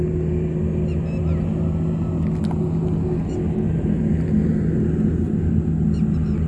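A steady low engine drone with a constant hum, unchanging throughout, from an unseen motor. A few faint short high chirps sound over it.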